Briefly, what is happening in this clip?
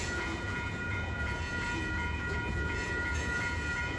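Train rolling along the rails with a steady low rumble, a constant high-pitched ringing tone over it, and scattered clicks from the wheels.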